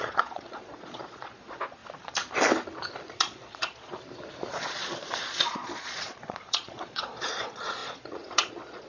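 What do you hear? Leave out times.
A person chewing cooked pork stomach.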